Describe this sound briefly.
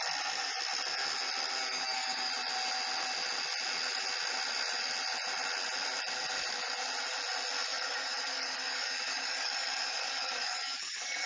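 Angle grinder with a cutoff wheel cutting through a flat metal bar, a steady high whine over a harsh grinding hiss.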